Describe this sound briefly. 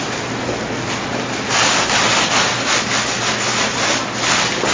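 Irregular, faint scraping and rubbing strokes from hands and tools working a batch of oranda gangjeong.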